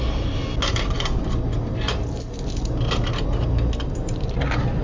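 Coin changer machine paying out coins for a banknote: a quick run of metallic clinks as the coins drop into the tray, starting about a second in and lasting a couple of seconds, with a few more clinks near the end, over a steady low hum.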